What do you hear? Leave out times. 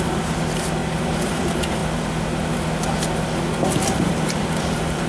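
Soft sticky tearing and squishing of bread dough being pulled apart by hand in a stainless steel bowl.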